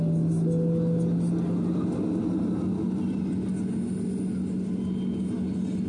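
Cabin of a Boeing 737-800 taxiing, its CFM56 engines running with a steady hum whose low tone rises slightly about one and a half seconds in. A two-note high-low tone sounds twice over it and stops about a second in.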